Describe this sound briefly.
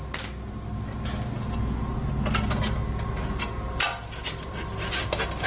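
Sharp metallic clinks and clanks from a sheet-steel computer power-supply case being picked up and handled.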